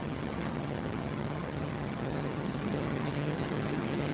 Jiayo, Ponso no Tao - sound of the waves
At the beach, sound of the waves
Zoom H2n MS +XY